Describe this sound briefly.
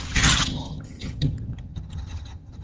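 Felt-tip marker scratching on paper close up as a mandala is coloured in, in short strokes with quiet gaps. There are louder stretches of scratching and paper rustling a few times.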